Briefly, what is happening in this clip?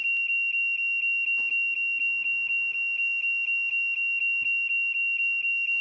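Dräger dead-man alarm on a firefighter's breathing apparatus going off.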